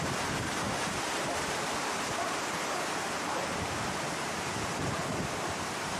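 Wind buffeting the microphone: a steady rushing noise with gusty low thumps.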